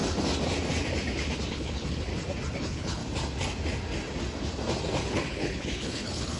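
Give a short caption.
Freight train's boxcars and tank cars rolling past.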